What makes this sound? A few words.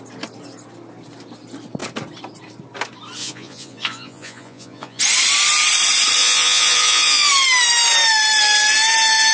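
router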